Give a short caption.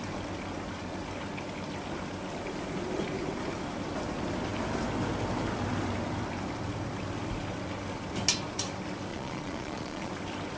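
Water running steadily, with a faint steady hum underneath and two sharp clicks in quick succession late on.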